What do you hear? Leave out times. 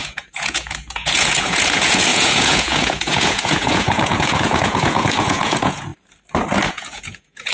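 Paper delivery bag crinkling and rustling as it is cut open and unpacked.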